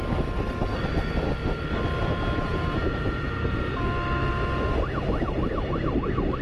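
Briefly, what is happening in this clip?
Police motorcycle in pursuit at speed: a loud wind-and-road rush.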